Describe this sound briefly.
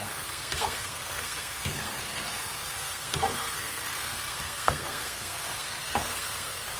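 Pasta and diced ham sizzling in a non-stick frying pan as a wooden spatula stirs and tosses it.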